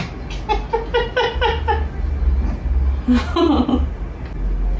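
Women giggling nervously: a quick run of high 'ha-ha-ha' giggles, about four a second, starting just under a second in, then another louder burst of laughter a couple of seconds later.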